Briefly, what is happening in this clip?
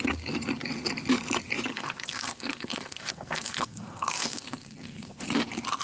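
Close-miked eating of sauce-coated fried chicken nuggets: irregular crunching and chewing.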